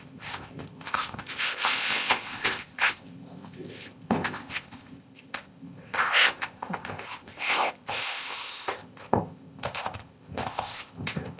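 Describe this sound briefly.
Close-miked hands handling a paper notebook: fingers rubbing and smoothing the pages.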